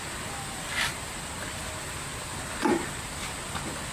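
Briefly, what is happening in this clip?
Scattered clicks and metallic knocks of tools and parts being handled while a scooter's starter motor is refitted.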